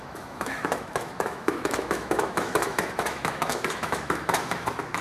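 Rapid footsteps of sneakers on rubber gym flooring during an in-and-out agility ladder drill: a quick run of light taps starting about half a second in.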